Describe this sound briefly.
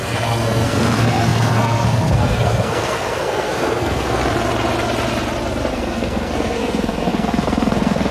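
Sikorsky S-76 twin-turbine helicopter lifting off and climbing overhead, with a steady low rotor hum under loud turbine and blade noise whose pitch glides as it passes.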